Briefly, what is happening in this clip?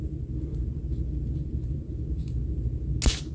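Sharp clicks and clinks of small plastic and metal parts from an Apple aluminium keyboard's battery cap, worked with a metal pick and set down on a hard surface.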